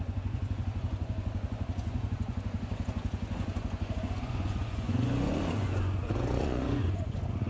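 Dirt bike engine heard from the rider's seat, chugging evenly at low revs, then revved up and down repeatedly from about four and a half seconds in.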